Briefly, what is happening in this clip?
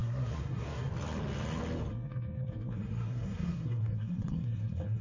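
Demolition derby car's engine heard from inside the stripped cab, revving up and down again and again, with repeated knocks and metal clatter as the car hits and scrapes other cars.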